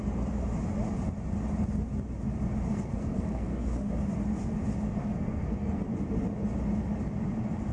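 Running noise of an N700 series Shinkansen train heard from inside the passenger cabin: a steady low rumble with an even hum.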